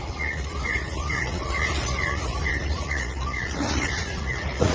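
A bird repeating a short chirping call, about two a second, over steady outdoor background noise, with a single sharp knock near the end.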